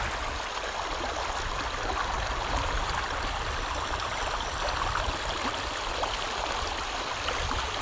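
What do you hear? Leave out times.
Shallow moorland river water rushing and splashing over rocks and around a granite boulder, a steady, even rush.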